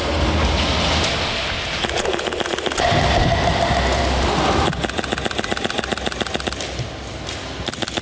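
HPA-powered blowback airsoft MP7 firing on full auto in rapid bursts of sharp clicks: a short burst about two seconds in, a longer one of nearly two seconds starting about five seconds in, and a few shots near the end, over a low rumble.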